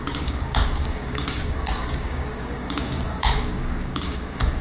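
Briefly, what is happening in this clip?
Computer keyboard keys pressed one at a time.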